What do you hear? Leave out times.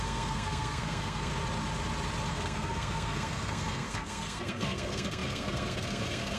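DeWalt cordless reciprocating saw running hard as its blade cuts into the sink's garbage-disposal drain flange. It makes two long steady runs.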